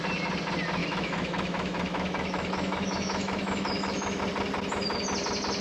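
Lister HR2 two-cylinder diesel engine running steadily, with an even, rapid knocking beat.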